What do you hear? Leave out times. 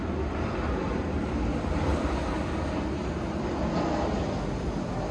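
Steady low rumble of a jet airliner's engines as it flies past overhead.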